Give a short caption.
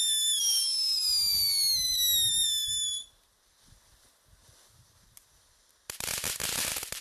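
Funke Mini Cuckoo multi-effect firework fountain burning through its effects.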